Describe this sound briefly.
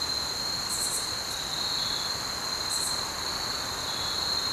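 Woodland insect chorus.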